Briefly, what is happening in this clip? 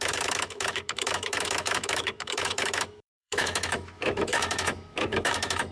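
Electric typewriter being typed on in quick runs of sharp key strikes, broken by short pauses, with the machine's motor humming underneath.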